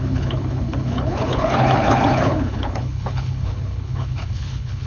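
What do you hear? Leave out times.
Juki Exceed HZL-F600 domestic sewing machine running steadily, stitching free-motion through a quilt with the feed dogs dropped.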